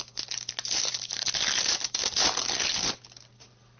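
Hockey card pack wrapper crinkling and tearing as a pack is opened by hand, a dense crackle that stops about three seconds in.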